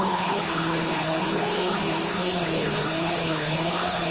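Two-stroke chainsaw running at high revs as it cuts the end off a log, its pitch wavering up and down.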